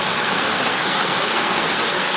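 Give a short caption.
Waterfall cascading over rocks into a pool: a steady, unbroken rush of falling water.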